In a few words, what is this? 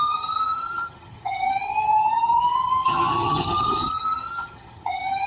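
fire alarm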